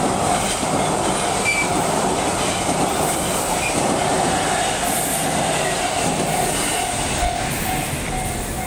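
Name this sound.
level crossing bell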